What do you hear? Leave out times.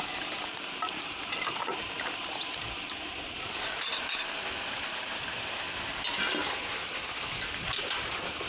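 A metal spoon stirring and scraping chunks of meat in a metal pan over a wood fire, with scattered sharp clinks of metal on metal as pans and lids are handled. Underneath runs a steady, high-pitched drone of insects.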